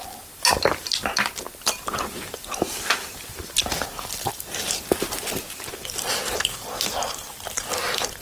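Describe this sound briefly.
Close-miked chewing and crunching of food.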